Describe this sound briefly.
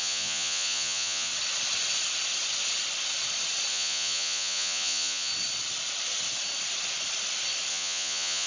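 Standing steam locomotive 3016 venting steam with a loud, steady hiss.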